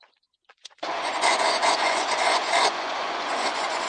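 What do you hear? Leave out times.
Turning chisel cutting a spinning maçaranduba hardwood spindle on a wood lathe, a dense scraping, rasping sound.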